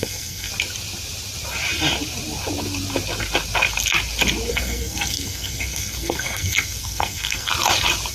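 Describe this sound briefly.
Close-miked mouth sounds of a person eating spicy instant noodles: chewing and slurping, with many short sharp clicks scattered throughout.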